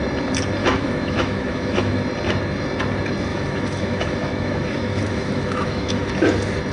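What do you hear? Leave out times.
A person eating noodles with a fork: chewing with a few short sharp clicks and mouth sounds.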